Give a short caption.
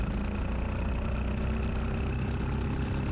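Mini bike's single-cylinder Predator 212-based engine, governor removed, running at full throttle on a top-speed run.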